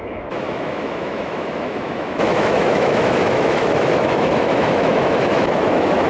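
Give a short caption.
Steady rushing noise of a mountain river flowing over stones, mixed with wind.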